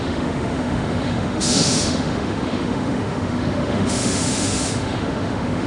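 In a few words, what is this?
background noise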